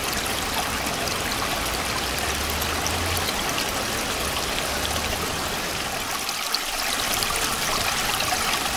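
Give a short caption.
Water from a garden pond's rockery stream trickling and splashing steadily over stones.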